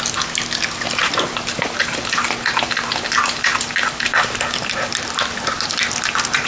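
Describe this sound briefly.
Miniature pinscher chewing and gnawing a piece of raw chicken, with many irregular sharp clicks and crunches.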